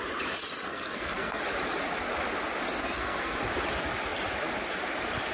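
Steady rush of a small creek's running water, with a single sharp tick a little under one and a half seconds in.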